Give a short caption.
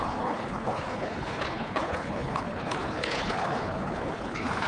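Skateboard wheels rolling on polished concrete in a skate bowl, a steady rumble broken by several sharp knocks of the board.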